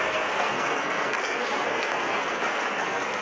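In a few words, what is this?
crowd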